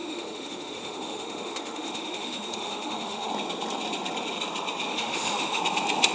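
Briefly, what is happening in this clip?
G-scale model steam train with passenger carriages running on garden track: a fast, even clatter.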